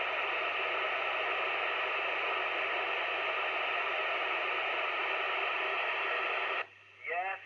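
Steady FM static hiss from a Yupiteru multi-band scanner receiver tuned to the ISS downlink on 145.800 MHz, with no signal on the channel between the space station's transmissions. The hiss cuts off suddenly near the end as the station's signal returns.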